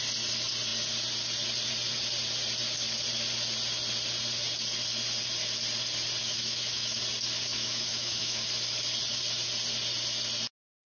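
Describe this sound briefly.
Water running steadily: a constant hiss with a low hum beneath.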